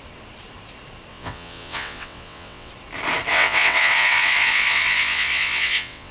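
A KZ650 valve being lapped into its hardened seat with valve grinding compound: a suction-cup lapping stick spun back and forth between the palms makes the compound rasp between valve face and seat in quick, even strokes of about five a second. The rasping lasts about three seconds, starting past the middle, after a few light clicks.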